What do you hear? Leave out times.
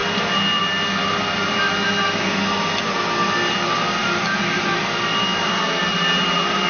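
Robot vacuum cleaner running steadily.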